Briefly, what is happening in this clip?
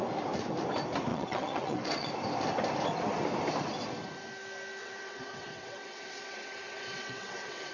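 Narrow-gauge steam train on the Ffestiniog Railway running, heard from on board: a fast, even clicking of the wheels.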